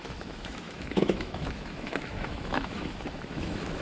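Mountain bike rolling over a rough dirt trail: a steady rumble of wind on the microphone and tyres on the ground, with a few sharp rattles and knocks from the bike going over bumps.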